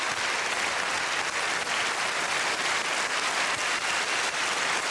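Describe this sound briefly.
Large theatre audience applauding, a steady dense clapping.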